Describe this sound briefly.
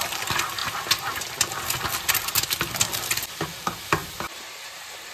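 Food frying in a pan.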